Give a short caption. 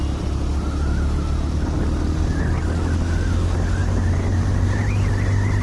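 Riding a two-wheeler through city traffic: its engine hums steadily under constant wind and road noise, while vehicle horns give short toots several times.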